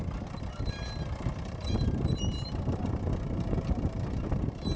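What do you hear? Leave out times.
1955 Fordson County crawler tractor on the move: its engine running under load with the rough clatter of the steel tracks, and short high squeals from the running gear now and then as it turns.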